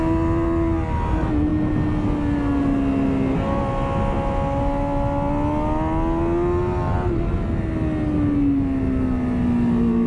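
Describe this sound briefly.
A 2009 Kawasaki ZX-6R's inline-four engine heard onboard at track speed over steady wind rush.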